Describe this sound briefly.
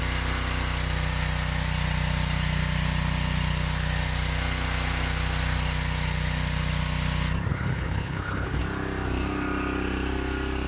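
Mechpro 7 hp single-cylinder petrol pressure washer running.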